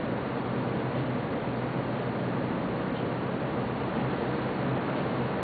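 Steady hiss with a low hum underneath and no distinct sounds: room tone.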